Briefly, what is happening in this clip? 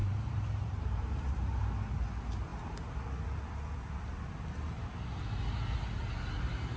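1989 Carrier TECH2000 5-ton three-phase air-conditioner condensing unit running: a steady low hum from the compressor under the even rush of air from the condenser fan.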